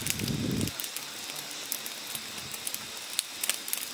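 Wood campfire crackling, with irregular sharp pops from the burning sticks. A low rumble stops about a second in.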